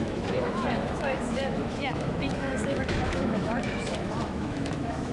Londres, Royaume-Uni - National Gallery
Inside the National Gallery, Zoom H6
UK, 15 March 2016, 15:30